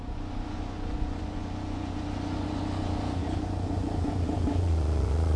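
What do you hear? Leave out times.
A 1927 Sunbeam race motorcycle approaching from a distance, its engine growing steadily louder.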